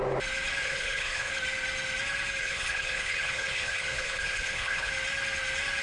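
Steady whirring hum with a thin, slightly wavering whine: the air blower of a coal forge running to keep the fire up to heat.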